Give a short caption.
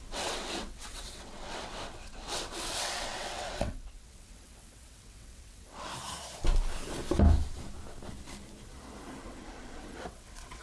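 A cardboard smartphone box handled with knit gloves: rubbing and scraping of cardboard as it is turned and its lid slid off, with a few sharp knocks of the box on the table.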